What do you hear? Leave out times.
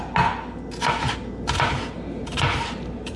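Chef's knife slicing and dicing a bell pepper on a plastic cutting board.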